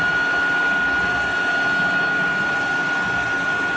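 Benchtop lab equipment running: a steady high-pitched whine over a low hum.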